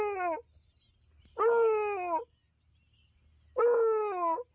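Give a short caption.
A beagle-basset hound mix baying on a cottontail rabbit's scent trail.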